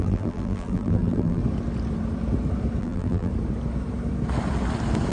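Wind buffeting the microphone over the steady running of a small boat's engine on open sea. About four seconds in, a brighter hiss rises over the rumble.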